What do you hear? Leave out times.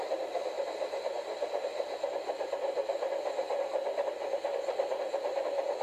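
Model railway locomotive's small electric motor whirring steadily as it runs a train along the track, with a fast flutter of wheels and gears.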